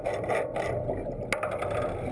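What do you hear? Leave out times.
Underwater bubbling and rapid crackling, picked up by a submerged camera, from a diver wet welding in a flooded tank.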